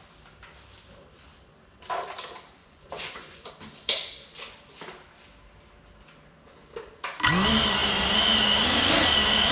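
A small FPV drone's brushless motors start up suddenly about three-quarters of the way in, a loud, steady buzzing whine whose pitch wavers slightly as the motors idle ahead of takeoff. Before that, only a few faint clicks and knocks.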